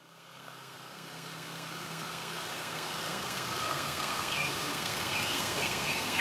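Outdoor street ambience fading in from silence: a steady hiss of distant traffic with a low hum, and a few short bird chirps about two-thirds of the way in.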